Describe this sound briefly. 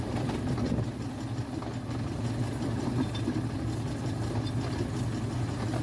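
Heywood 0-4-0 minimum-gauge steam locomotive on the move, heard from its own footplate: a continuous, loud mix of exhaust and wheels running on the rails. It is working under load on the climb to a summit.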